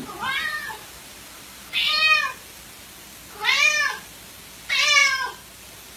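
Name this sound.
cat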